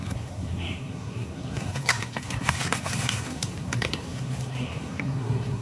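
A plastic bag crinkling and a metal spoon scraping and tapping as reetha powder is spooned from the bag into a bowl, with a cluster of sharp clicks and rustles in the middle. A steady low hum runs underneath.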